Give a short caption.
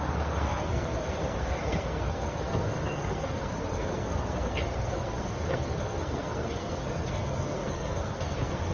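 Insects trilling steadily in a high, fast-pulsing band, over a faint low rumble, with a few faint clicks scattered through.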